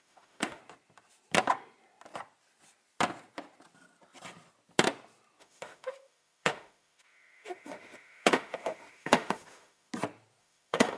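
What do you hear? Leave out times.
Hard plastic toy figures of a triceratops and a Smilodon knocking against each other and clacking on a hard tabletop board.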